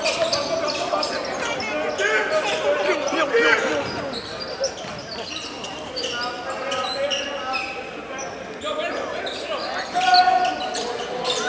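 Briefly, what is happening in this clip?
Basketball game sound in a gymnasium: the ball bouncing on the hardwood court with players and onlookers calling out indistinctly, all echoing in the large hall.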